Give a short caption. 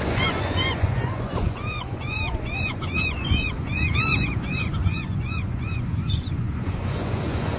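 Gulls calling over steady surf and wind: runs of quick, repeated calls.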